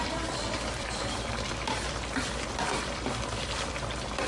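A pan of chicken, papaya and ginger simmering with a steady sizzle while a spatula scrapes chili-pepper leaves out of a plastic tub into it, with a few sharp knocks of the spatula against the tub and pan.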